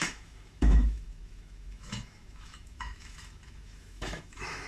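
Handling sounds while making a sandwich: a couple of sharp clicks from the ketchup squeeze bottle, then a heavy thump about half a second in as the bottle is set down on the worktop, followed by faint taps of toast and fingers on the plate as the sandwich is pressed together.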